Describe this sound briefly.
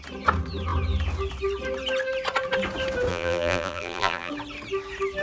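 A flock of brown hens clucking, many short clucks overlapping.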